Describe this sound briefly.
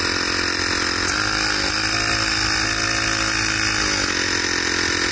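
Ryobi cordless tyre inflator running steadily as it pumps air into a dirt bike tyre to seat the bead, its battery low.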